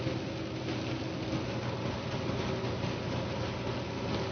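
Steady drone inside a semi-truck's cab at highway speed: the diesel engine's low hum mixed with tyre noise on the wet road and rain on the windshield.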